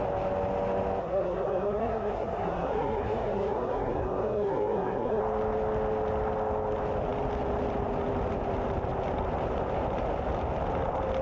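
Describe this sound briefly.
Kawasaki Z800's inline-four engine running under way, with wind noise.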